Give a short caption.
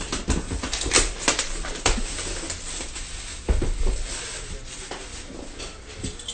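Plastic shrink wrap crinkling and tearing as a sealed trading-card box is unwrapped and opened, with irregular handling rustles and small clicks of cardboard throughout.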